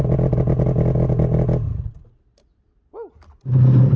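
Yamaha snowmobile engine idling steadily with an even pulse. It cuts off suddenly about two seconds in, leaving near silence broken by one short chirp, and the engine is running again near the end.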